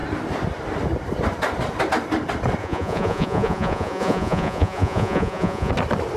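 London Underground train running at speed, heard from inside the carriage: a loud rumble with constant rattling and clattering from the wheels and car body, and air rushing in through an open ventilation window.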